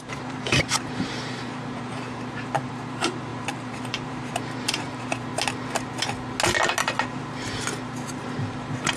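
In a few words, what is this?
desoldering tool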